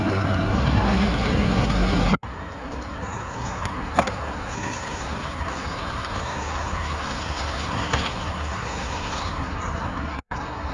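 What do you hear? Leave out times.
Outdoor sound of children riding bicycles along a lane.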